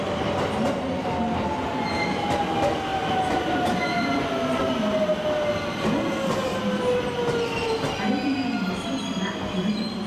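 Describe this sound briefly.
Haruka limited express electric train running past, with a loud rumble of wheels on rail and a motor whine whose pitch falls slowly as the train slows into the station. Light wheel squeal runs through it.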